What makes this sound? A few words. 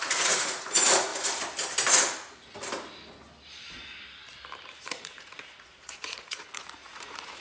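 plastic bag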